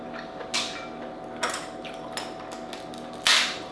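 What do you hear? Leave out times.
Dungeness crab shell and a small metal crab pick clicking and tapping against a ceramic plate while the meat is picked out: scattered soft clicks.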